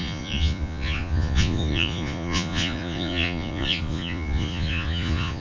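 Budgerigars chirping softly: short, scattered chirps over a low steady hum.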